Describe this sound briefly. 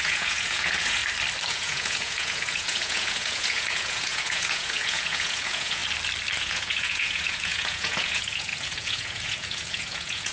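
Spice-coated chicken quarters shallow-frying in hot oil in a non-stick pan.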